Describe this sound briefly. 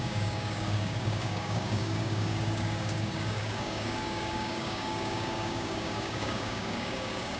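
John Deere 6145 tractor engine running steadily under load, heard from inside the cab, pulling a 27-row Semeato planter.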